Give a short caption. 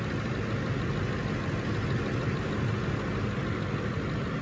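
2005 Ford F-150 pickup's engine idling steadily, heard at the open engine bay.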